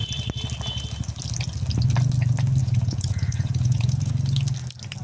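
Oil sizzling and crackling around pumpkin-leaf-wrapped egg fritters frying in a karahi, with a low steady rumble underneath that is strongest in the middle.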